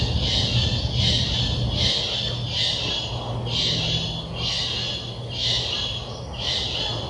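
An animal's rasping call repeated in a steady rhythm, about one harsh note a second, each note about half a second long.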